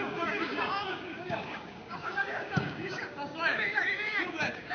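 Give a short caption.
Football players shouting and calling to one another on the pitch during a training match, with a few sharp thuds of the ball being kicked.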